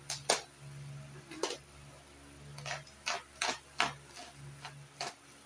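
Sharp, irregular crackles and clicks of plastic packaging being handled and pulled open, about eight in all.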